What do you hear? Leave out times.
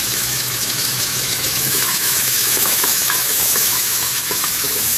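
Chopped onions sizzling in hot oil in a pressure cooker, stirred with a spatula that knocks against the pot several times.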